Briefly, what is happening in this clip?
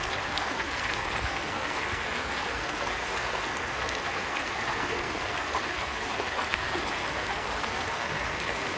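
Shallow rocky stream babbling steadily as water runs over and between stones in small riffles.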